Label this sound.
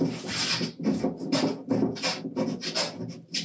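hand plane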